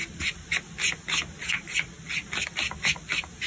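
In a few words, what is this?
paintbrush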